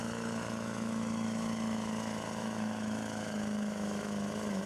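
Pulling tractor's engine running steadily, its pitch holding level and wavering slightly near the end.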